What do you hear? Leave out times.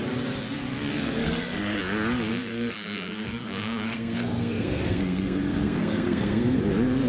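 Several classic motocross bikes racing, their engines revving up and easing off with overlapping notes.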